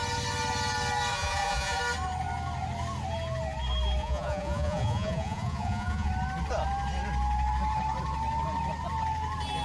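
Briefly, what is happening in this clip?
Kerala fire engine sirens in traffic.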